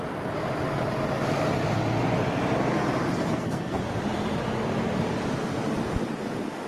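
Road traffic: motor vehicles passing close by on a city street. The rushing of engines and tyres swells about one and a half to two and a half seconds in and then eases off.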